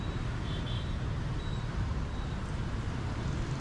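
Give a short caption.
Busy city street traffic, mostly motorbikes with cars and trucks, running as a steady rumble.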